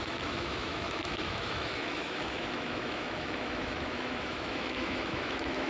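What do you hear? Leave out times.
Bicycle riding on asphalt.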